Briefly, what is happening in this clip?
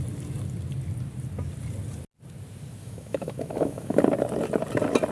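Pre-chopped vegetables and potatoes tipped from a plastic tub into a metal cooking pot.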